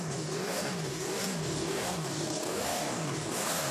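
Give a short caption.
Ducati Desmosedici MotoGP racing V4 engine being revved over and over.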